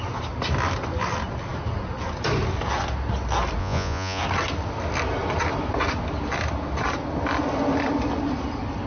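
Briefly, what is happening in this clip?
Scattered metallic clicks, knocks and creaks from a transmission being shifted by hand on a floor jack under a car.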